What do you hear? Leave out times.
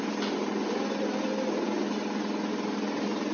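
A steady mechanical hum with a hiss over it, holding level throughout, with faint voices in the background now and then.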